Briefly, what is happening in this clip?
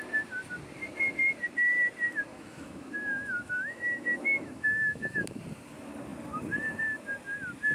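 A person whistling a slow tune in short phrases of held and stepping notes, with rustling and low thumps underneath.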